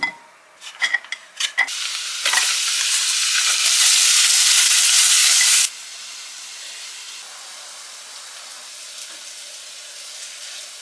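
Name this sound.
knife chopping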